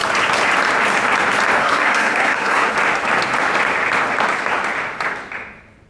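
Audience applauding: a dense patter of handclaps that fades out about five and a half seconds in.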